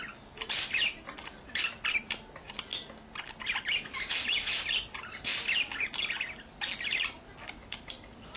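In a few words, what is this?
budgerigar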